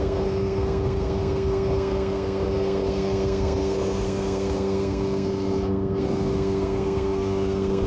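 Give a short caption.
A small boat's motor running at a steady speed, a constant hum with a low rumble of water and hull beneath it.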